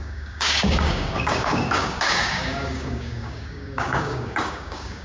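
Table tennis ball clicking off the rackets and the table during a rally, with echo from the large hall. There is a quick run of sharp clicks about half a second to two seconds in, then two more clicks near four seconds in.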